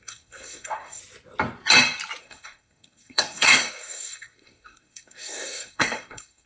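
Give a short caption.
A metal spoon clinking and scraping on a ceramic plate, with chewing and mouth sounds between.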